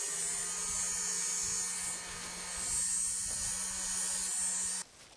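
Small high-speed power tool running steadily as it grinds into the steel chainsaw bar to extend the bar's oil port, with a loud grinding hiss. It stops abruptly about five seconds in.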